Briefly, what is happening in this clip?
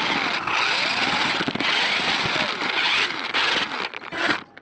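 Remote-control 6×6 car driving, heard up close from on board: its electric motors and gears whine and its tyres rattle over rough pavement. The whine rises and falls in pitch.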